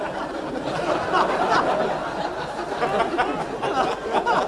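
Audience laughing and chuckling: many scattered voices overlapping, with no one speaking over them.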